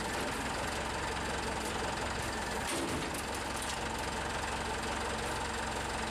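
Forklift engine running steadily at idle, with a few light clicks about two and a half seconds in.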